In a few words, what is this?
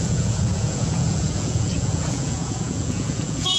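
motorcycle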